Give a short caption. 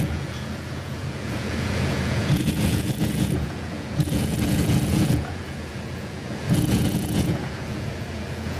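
Industrial single-needle lockstitch sewing machine stitching two fabrics joined through a fabric joint folder, over a steady motor hum.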